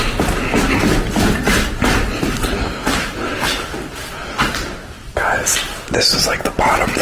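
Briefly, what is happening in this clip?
Low, whispered talk that stays too quiet to make out words, with scattered clicks and scuffs of footsteps on gritty steps and debris.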